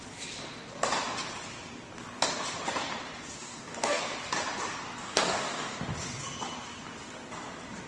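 Tennis rally: sharp racquet hits on the ball about every one and a half seconds, with softer bounces between, each ringing on in the echo of a large indoor hall.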